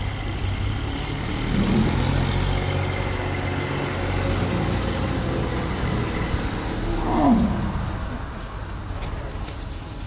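A young elephant gives one short call about seven seconds in, falling sharply in pitch, over a steady low background hum.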